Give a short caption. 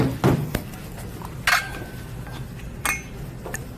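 Scattered small clicks, taps and knocks of pencils and papers being handled at desks in a quiet room, with a steady low hum underneath.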